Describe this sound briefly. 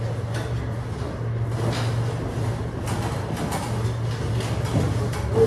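Steady low hum with faint rustling as a cloth cover is pulled over a birdcage.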